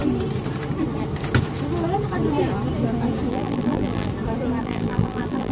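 Several people talking in a small, busy eatery, with a sharp clink of a spoon against a bowl about one and a half seconds in.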